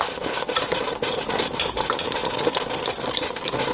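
Utensil stirring thick honey and pectin powder in a glass measuring cup, with quick, irregular clinks and scrapes against the glass over a faint steady hum.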